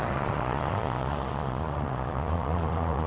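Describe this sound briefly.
Steady road traffic noise with a low hum, swelling as vehicles pass several times.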